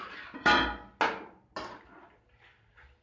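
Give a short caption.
Metal spoon stirring macaroni in a metal kadai, mixing the masala through it: a run of short scrapes and clanks against the pan.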